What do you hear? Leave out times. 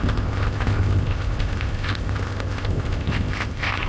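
Wind buffeting the microphone while riding an electric mountain bike: a steady low rumble with scattered short knocks and rattles.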